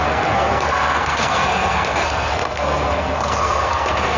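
Pickleball paddles hitting the plastic ball: several sharp pops at irregular intervals over a steady background.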